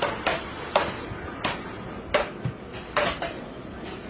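Sharp, irregular knocks of a hand tool chopping into a round of poplar wood, roughly two strikes a second.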